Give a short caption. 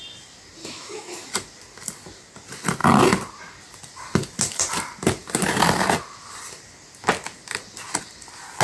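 A cardboard parcel being cut and opened: a craft knife slitting packing tape, with cardboard scraping, tearing and being pulled open. Irregular taps and scrapes, with a few louder tearing bursts.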